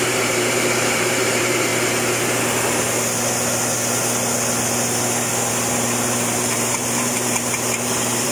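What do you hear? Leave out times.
Electric 3-in-1 rice mill with blower running steadily, its motor and mill making a constant hum under a hiss. Milled rice is streaming out of its chute into a plastic basin.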